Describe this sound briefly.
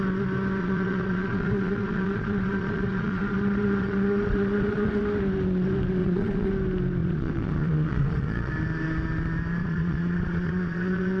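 Stock Honda superkart engine heard onboard at race speed.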